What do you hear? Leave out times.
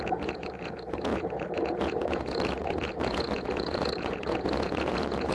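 Mountain bike ridden along a snow-covered forest trail: a continuous rumble from the tyres and bike, with frequent small knocks and rattles as it rolls over bumps.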